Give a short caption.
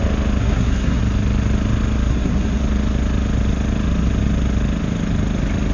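A boat's engine running steadily, a low, even drone.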